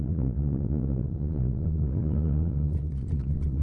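Wind buffeting the microphone in a steady low rumble, with a few light splashes of water near the end.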